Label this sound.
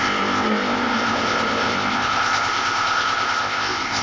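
lathe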